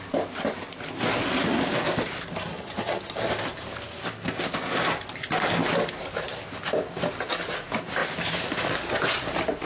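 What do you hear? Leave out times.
A cardboard shipping box being unpacked by hand: a utility knife slitting the packing tape, cardboard flaps pulled open, and wrapping paper crinkling as packing is lifted out.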